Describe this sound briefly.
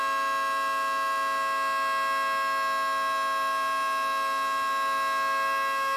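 Federal Signal 2T22B electromechanical dual-tone outdoor warning siren sounding a loud, steady two-tone chord at full speed, its alert signal during a full test.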